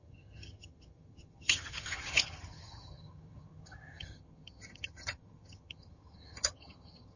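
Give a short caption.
Hand-tool work in an engine bay: scattered small metal clicks from a socket ratchet and small parts on the glow plug relay being handled.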